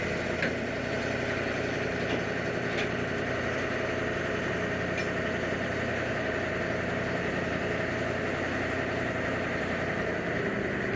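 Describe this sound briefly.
Ship's engine running steadily, an even mechanical drone with a faint high whine over it.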